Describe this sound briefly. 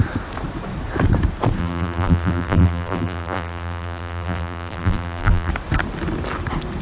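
Irregular knocks, taps and clicks from a jostled handheld VHS camcorder, over a low outdoor background.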